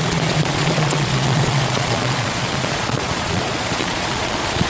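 Steady rain falling on the forest around a wet paved path, with a few sharp drop ticks scattered through it. A low steady hum fades out about halfway through.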